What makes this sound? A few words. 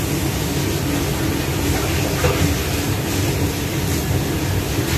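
tap water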